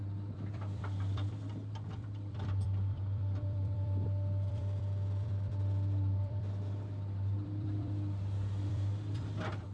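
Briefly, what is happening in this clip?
JCB JS 235 HD tracked excavator heard from inside its cab: the diesel engine runs steadily under load.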